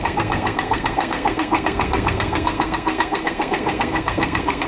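PM Research glass Stirling engine running under load, belted to a Baker fan: a fast, even ticking clatter from its piston and linkage. It is the sound of the engine working against the fan's air load.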